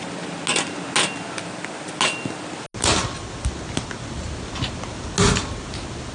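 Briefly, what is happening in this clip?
Scissors snipping through the excess tails of plastic zip ties: about six sharp snips at uneven intervals.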